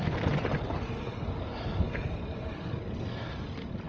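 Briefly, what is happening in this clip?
Wind and riding noise on a cyclist's microphone while pedalling along a path.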